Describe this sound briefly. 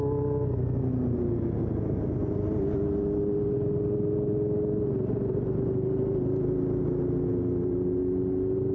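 Motorcycle engine heard onboard while riding.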